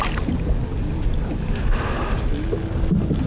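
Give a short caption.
Short splashes and water sloshing beside a kayak, several times, as a small hooked bass is reeled in and thrashes at the surface.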